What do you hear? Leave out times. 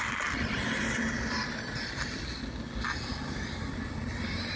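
Losi ProMoto-MX electric RC motorcycle running on asphalt, its motor whining and gliding up and down in pitch with the throttle.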